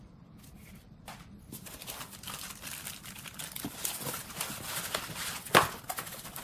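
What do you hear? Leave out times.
Handling noise from unpacking a 3D printer: plastic bag and foam packing rustling and scraping, with several sharp knocks as the printer base is lifted out of its cardboard box.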